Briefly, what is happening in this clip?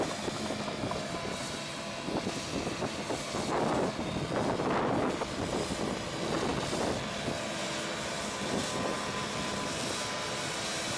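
Tracked excavator's diesel engine running steadily under hydraulic load while its ditch-cleaning attachment works in a water-filled ditch, louder in a few surges.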